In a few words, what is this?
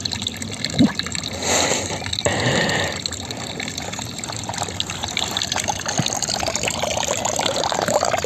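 water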